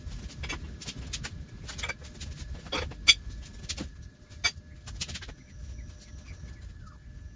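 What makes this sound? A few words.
clicks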